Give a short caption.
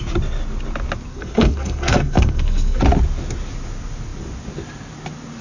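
Hands working the plastic heater blower housing and wiring under a car's dashboard: scattered clicks, knocks and scrapes, with rubbing and bumping on the microphone.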